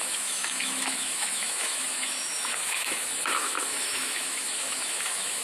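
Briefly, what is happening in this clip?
Steady, high-pitched insect chorus. Scattered light clicks and clinks of a spoon against a bowl come over it.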